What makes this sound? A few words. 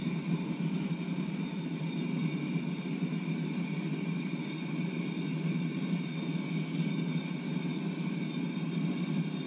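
propane burner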